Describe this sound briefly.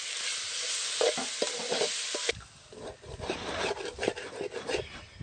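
Hand grinding stone crushing green chillies, tomato and onion on a stone slab.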